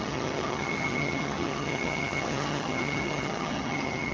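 Kaohsiung MRT train's door-closing warning beeps, a high tone sounding about once a second, four times, over the steady hum of the car, as the sliding doors shut.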